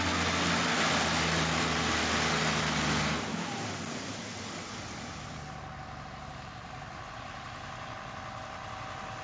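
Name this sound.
tractor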